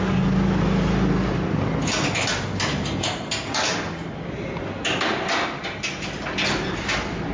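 Metal security grille gate clanking and rattling as it is unlocked and swung open: two runs of sharp metallic clicks and clacks, after a low rumble in the first second or so.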